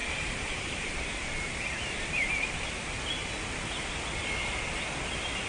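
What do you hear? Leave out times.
Small songbirds singing in short high phrases again and again, over a steady background hiss.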